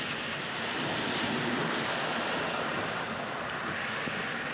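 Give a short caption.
Steady noise of heavy rain and running water on a flooded street, with cars swishing through the standing water.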